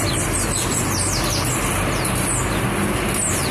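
A small bird giving a run of faint, thin, high-pitched chirps that each slide downward, about three a second, over a low steady background hum.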